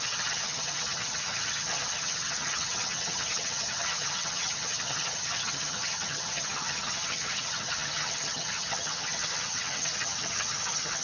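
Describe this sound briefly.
Water splashing steadily onto a fish pond's surface, a continuous rushing hiss with no break.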